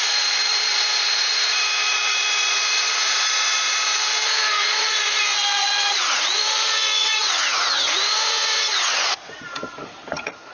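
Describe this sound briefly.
A small high-speed electric power tool runs with a steady whine while working wood. Its pitch sags and recovers as it is loaded.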